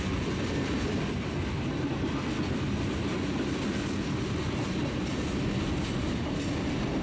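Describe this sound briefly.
Freight train cars rolling past: a steady, loud rumble of steel wheels on rail, with scattered clicks as the wheels cross rail joints.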